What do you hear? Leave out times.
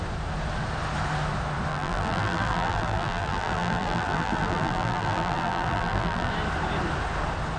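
Motorbike engine and road noise heard from a bike-mounted action camera while riding through city traffic, running steadily with small shifts in engine note.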